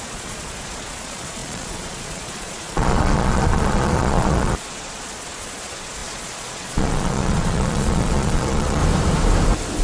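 Heavy rain falling steadily on a street at night, with two loud rolls of thunder, the first about two and a half seconds in and the second about six and a half seconds in, each starting and stopping abruptly.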